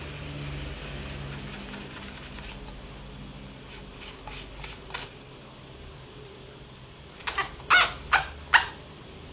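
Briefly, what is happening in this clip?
A tissue damp with alcohol rubbed over the surface of a polymer clay pendant, a soft scrubbing.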